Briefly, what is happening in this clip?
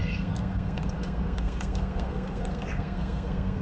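Backyard songbirds calling: a few repeated short swooping calls and quick runs of high chirps, over a steady low hum.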